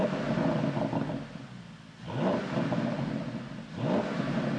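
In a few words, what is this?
car exhaust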